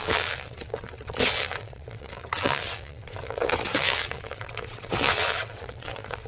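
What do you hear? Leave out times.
Hands squeezing and kneading chunks of ripped sponge coated in damp blue Ajax cleanser powder and paste.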